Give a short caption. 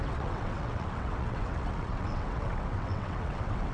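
Flooded river water rushing steadily, with a low rumble of wind on the microphone. Brief high chirps come and go throughout.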